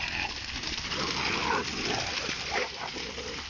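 A dog making irregular, breathy, noisy sounds, with no clear barks.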